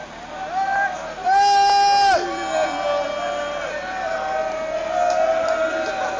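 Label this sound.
car horn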